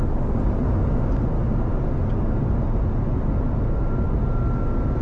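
Steady cockpit noise of a Bombardier Global 6000 twin-turbofan business jet on approach: an even rush of airflow and engine noise. A faint high steady tone sounds at the start and again from about three and a half seconds in.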